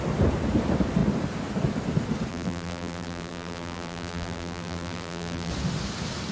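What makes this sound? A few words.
rain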